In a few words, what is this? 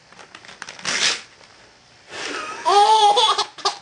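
baby laughter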